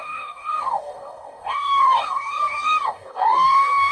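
People on a train whooping in long, high, drawn-out calls, several voices overlapping, each call held about a second and falling away at the end, about three in a row.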